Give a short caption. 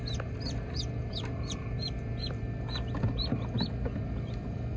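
Newly hatched silkie–satin mix chicks peeping.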